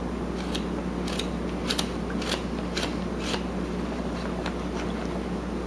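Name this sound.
carving knife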